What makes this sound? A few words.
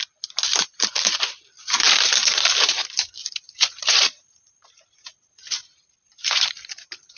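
leaf litter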